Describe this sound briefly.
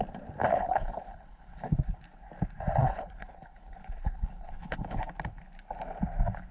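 Underwater sound picked up by a diver's action camera: irregular clicks and knocks.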